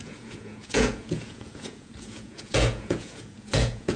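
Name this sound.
kneading dough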